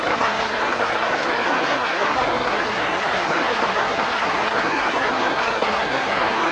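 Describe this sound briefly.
Steady rush of a mountain creek's flowing water, even and unbroken throughout.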